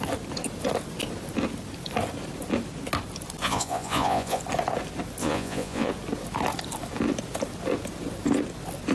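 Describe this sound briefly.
Chunks of crumbly chalk being bitten and chewed: a dense run of sharp crunches and crackles.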